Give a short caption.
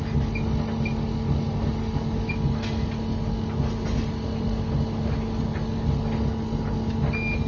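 Front-loading Bosch WAT28490NL washing machine being set up over a steady hum.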